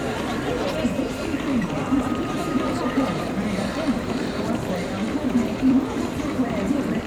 ул. Кирова, Челябинск, Челябинская обл., Россия - walking people, children, sound advertising, laughter, scattering of small coins.
One of the main walking roads of Chelyabinsk. People relax and go to the cafe. Lots of sculptures.